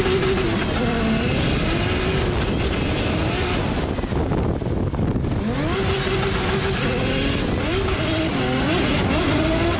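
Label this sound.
race car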